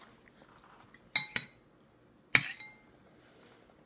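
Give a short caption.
A baby's plastic spoon clinking against a soup bowl and knocking on a high-chair tray.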